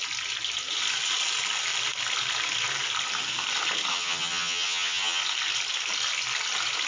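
Raw, freshly washed chicken pieces sizzling and crackling as they go into hot oil with browned onions. The sizzle grows louder about a second in as more pieces are added.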